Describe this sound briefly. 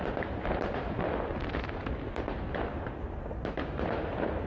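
New Year's fireworks and firecrackers going off across a city. There are many sharp bangs and pops, some single and some in quick clusters, over a steady background of distant crackling and rumbling.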